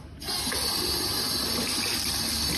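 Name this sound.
water tap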